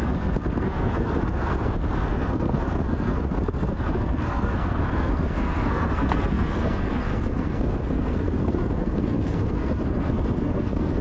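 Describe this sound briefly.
Steady wind buffeting the microphone over the road noise of a vehicle travelling at speed.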